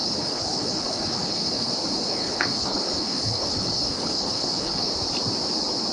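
Steady, high-pitched drone of an insect chorus, continuous and unchanging.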